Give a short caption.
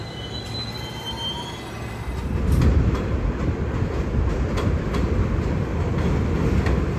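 New York City subway train running past on the tracks.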